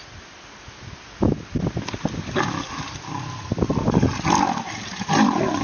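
Leopard and lion snarling and growling in a fight, breaking out suddenly about a second in and getting louder toward the end.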